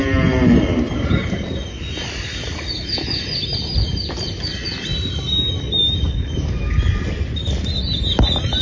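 The end of a cow's moo, falling in pitch, in the first second, then birds chirping, with a quick run of repeated high chirps a few seconds in. A single sharp click near the end is the loudest sound.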